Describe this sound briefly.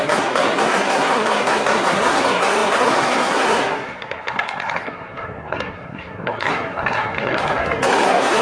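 Sustained automatic gunfire: rapid shots in long bursts.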